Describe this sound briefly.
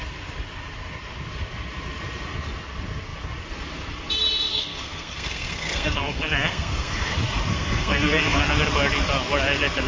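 Street traffic with engines running steadily and short horn toots a few times, with voices in the background.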